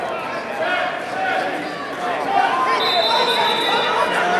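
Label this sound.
buzzer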